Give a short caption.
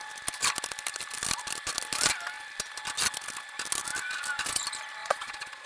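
Dry aspen-fibre swamp cooler pad being pulled and torn out of its panel by hand: quiet, irregular crackling and scratchy rustling of the stiff wood fibres.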